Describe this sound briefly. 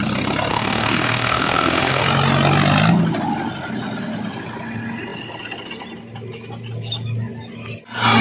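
Mahindra Yuvo 4x4 tractor's diesel engine labouring as it pulls a trailer through deep paddy-field mud, the revs climbing in several surges with short breaks between them.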